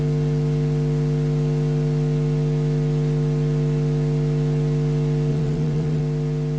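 Steady electrical hum on the live broadcast audio feed: a low, unchanging drone made of several fixed tones, with a faint hiss above it.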